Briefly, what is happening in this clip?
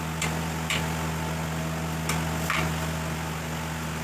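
Sharp, separate clicks and taps, about eight of them spread out, as an electric hand planer is handled and a steel ruler and combination square are set against its aluminium sole and blades, over a steady low hum.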